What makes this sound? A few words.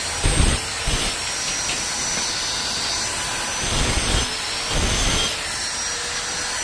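angle grinder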